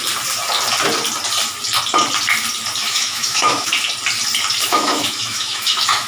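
Boiled eggs coated in turmeric and salt shallow-frying in oil in a steel kadai: a steady sizzle, with a few clicks of a metal spatula turning the eggs against the pan.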